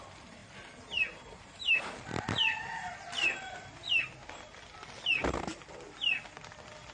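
A chick peeping over and over: short, high calls that slide downward in pitch, about one a second. Two soft knocks sound about two and five seconds in.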